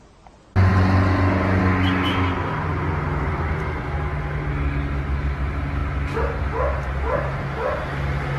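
A vehicle's engine running with a steady low hum, starting suddenly under a second in; in the last few seconds a dog yips about five times in quick succession.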